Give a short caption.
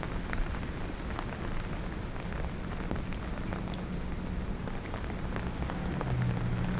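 Steady rain falling on wet street surfaces.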